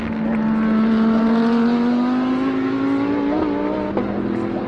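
GT3 race car engine running at high revs under acceleration, its pitch climbing slowly, then an upshift a little after four seconds drops it to a lower pitch.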